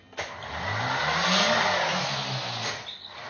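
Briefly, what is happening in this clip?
Vintage Taiyo Jet Fighter RC buggy driving fast over a wooden floor, its small electric motor whining. The pitch rises and falls again and again as the car speeds up and slows, with short pauses between runs.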